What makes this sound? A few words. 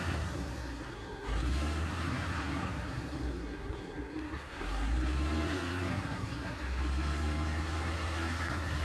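motor grader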